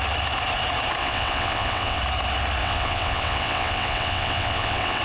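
Dirt-track race car's engine running steadily, heard loud from inside the cockpit, with a heavy low rumble that eases near the end.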